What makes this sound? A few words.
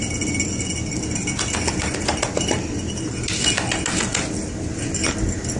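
cat toy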